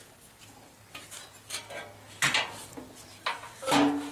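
Sheet-metal furnace blower housing and squirrel-cage wheel clanking as the blower motor and wheel are handled and fitted into it: a series of sharp metallic knocks, the loudest near the end ringing briefly.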